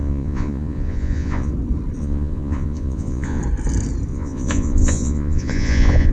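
Gloved hands handling hard plastic fishing lures: faint clicks and rustles, over a low steady rumble.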